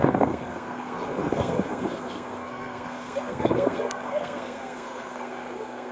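Steady low drone, as of a distant aircraft engine, with three short louder bursts of noise about a second and a half to two seconds apart.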